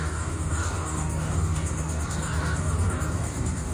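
Steady outdoor background noise: a low rumble with a faint high buzz, like insects, over it.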